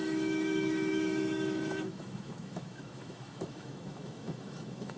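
A vehicle horn held for about two and a half seconds on a steady two-note chord, then cut off. After it, the steady rumble and hiss of a car driving through floodwater, with spray spattering against the car's body and windows.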